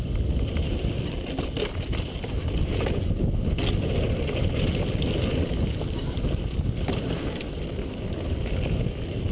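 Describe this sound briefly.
Wind buffeting a helmet-mounted camera's microphone during a mountain-bike descent, a steady low rumble, with occasional sharp clicks and knocks from the bike rattling over the rough dirt trail.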